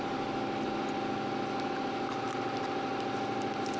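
Steady hum of running shop machinery with a constant whine, and a few faint light clicks from small parts handled in the hands.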